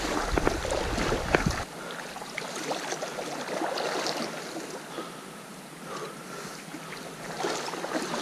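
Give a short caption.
Flowing river water under wind buffeting the microphone, with rustling and scuffing of movement along the bank.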